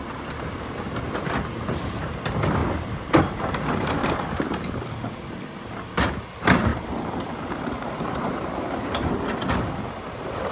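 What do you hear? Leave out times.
Rear-loader garbage truck running at idle while wheeled plastic carts are tipped into its hopper, with several sharp bangs as the carts knock against the lifter and hopper.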